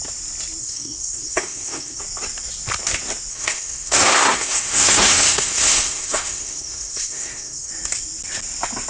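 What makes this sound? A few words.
falling palm fronds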